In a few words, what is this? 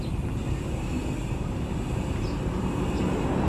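vehicle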